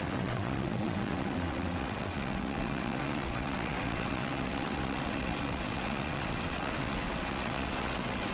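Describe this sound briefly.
Airbus A320 jet engines running steadily with a high whine as the airliner slows along the runway after landing.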